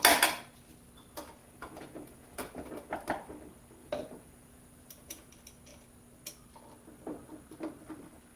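Small metallic clicks and taps of wire ring terminals and screws being handled at a phase converter's terminal block, irregular and spread out, with one louder clatter just under half a second in.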